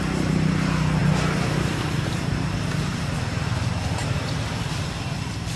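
Low engine hum of a passing motor vehicle, swelling a second or two in and then slowly fading.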